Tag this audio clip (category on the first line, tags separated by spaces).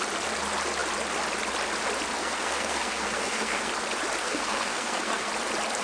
Sound effects > Natural elements and explosions
brook filed recording river stream water